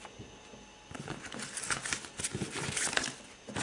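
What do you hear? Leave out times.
Paper instruction leaflets and cardboard box inserts being handled and unfolded.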